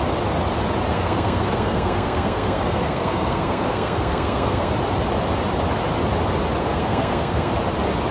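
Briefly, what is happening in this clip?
Waterfall and whitewater rapids rushing steadily over rock into a pool, an even, unbroken wash of water noise.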